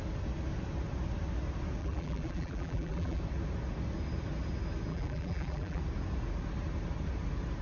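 Inside the cab of a Mercedes Sprinter turbodiesel van at highway speed: steady low engine and road rumble, with a faint high whistle for a couple of seconds near the middle. The driver takes the whistle for a turbo boost leak.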